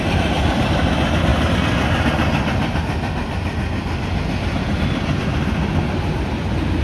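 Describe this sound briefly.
Freight train's railcars, here tank cars, rolling past close by: steel wheels on the rails make a steady, loud noise.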